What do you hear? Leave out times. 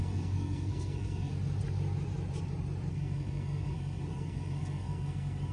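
2009 Dodge Charger SRT8's straight-piped 6.1 L Hemi V8 idling steadily with a deep, even exhaust note.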